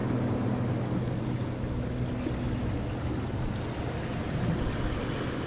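Steady tyre and road hiss of a car driving on wet asphalt, heard from inside the cabin.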